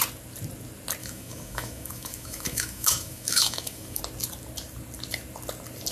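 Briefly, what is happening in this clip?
Shih Tzu chewing and biting a chunk of carrot: scattered soft clicks of mouthing, with a few louder crunches.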